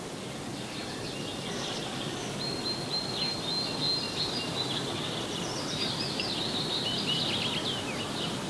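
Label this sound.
bird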